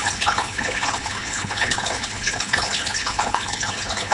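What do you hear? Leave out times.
Aquarium water circulating: a faint, steady trickling and bubbling made of many tiny crackles, over a low steady hum.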